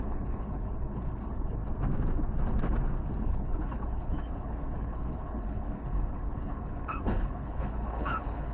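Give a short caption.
Steady road and engine noise of a vehicle driving in traffic.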